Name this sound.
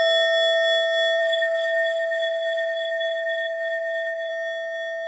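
chime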